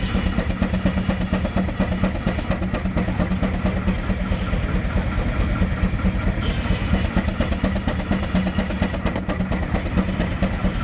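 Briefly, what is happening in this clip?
Advance-Rumely steam traction engine working on the belt to drive a sawmill: a fast, steady beat of exhaust over a steady low hum.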